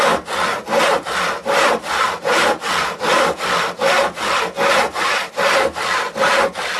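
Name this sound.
handsaw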